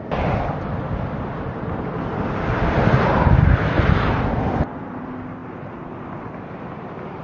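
Rushing vehicle noise that comes in suddenly about half a second in, swells louder, and cuts off abruptly about four and a half seconds in, over a steady background hiss.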